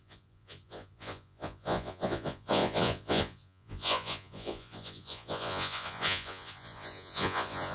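Packaging being handled: a shopping bag and its paper wrapping rustling and crinkling irregularly, with a few sharper crackles.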